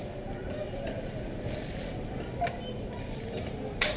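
Fabric rustling against a body-worn camera's microphone as the wearer moves, over steady store background noise. There is a small click about two and a half seconds in and a sharper, louder knock about four seconds in.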